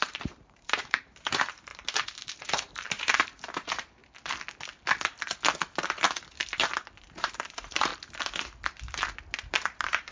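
Footsteps crunching in trodden snow at a steady walking pace, each step a short crisp crunch.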